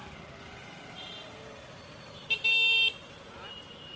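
A vehicle horn honks about two and a half seconds in: a quick tap and then a half-second toot, over faint street traffic noise.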